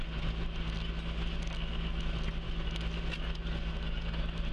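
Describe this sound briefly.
John Deere tractor's diesel engine running steadily under load while pulling a Kverneland four-furrow reversible plough.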